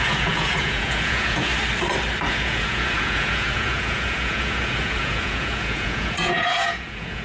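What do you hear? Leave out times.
Chicken strips and sliced mushrooms sizzling steadily in skillets on a gas stove, with clacks and scrapes of a spatula and fork against the pans as the food is turned.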